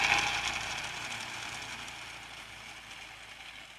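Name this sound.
snowmobile engine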